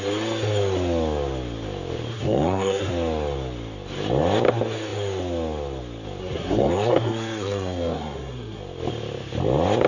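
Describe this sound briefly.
Volkswagen Golf GTI engine free-revving at the exhaust.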